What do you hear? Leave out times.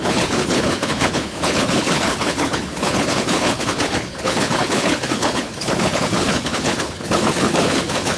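Freight train of covered hopper cars rolling past close by, its steel wheels clattering on the rails in a loud, rapid, unbroken rattle.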